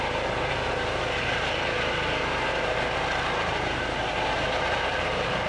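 Eurocopter EC135 air-ambulance helicopter running steadily on the ground, with the turbine whine and the beat of the turning main rotor.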